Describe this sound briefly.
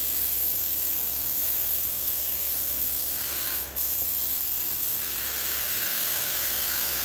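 Adhesion promoter being sprayed onto a plastic bumper cover: a loud, steady hiss of spray.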